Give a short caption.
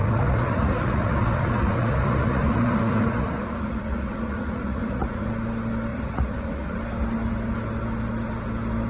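New York City Subway L train standing at a terminal platform, its onboard electrical equipment and ventilation giving a steady low hum under a rushing noise.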